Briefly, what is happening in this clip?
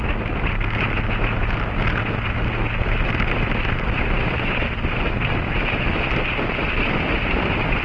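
Motorcycle riding along at a steady speed.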